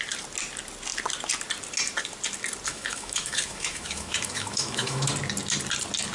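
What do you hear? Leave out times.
A small terrier chewing with its mouth opening and closing: a long, irregular run of wet smacking and clicking jaw sounds, with a few louder smacks.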